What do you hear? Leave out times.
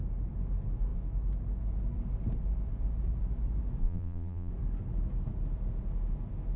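Car being driven along a road: a steady, low rumble of engine and tyre noise with a faint even engine hum, and scattered faint ticks.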